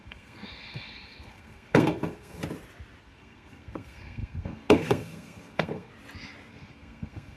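Clear plastic airtight food storage canisters being set down and pushed into place on a pantry shelf: hollow knocks, the two loudest about two and five seconds in, with lighter knocks between.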